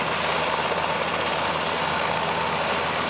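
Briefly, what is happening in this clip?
Super Puma helicopter's twin turbine engines running on the ground with the main rotor turning but not lifting off. A steady turbine whine with a constant high tone over unbroken rotor and engine noise.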